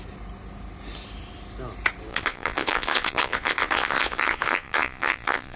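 Hand clapping that starts about one and a half seconds in: a quick, uneven run of sharp claps, thinning out near the end.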